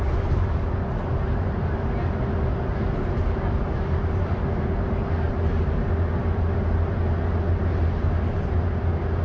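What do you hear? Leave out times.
Inside a double-decker bus cruising at motorway speed.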